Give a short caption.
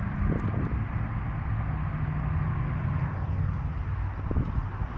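Steady road traffic: a low engine drone under a constant hiss of passing vehicles.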